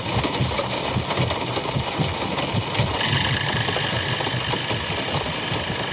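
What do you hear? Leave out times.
Steady, harsh rattling noise from a horror short film's soundtrack.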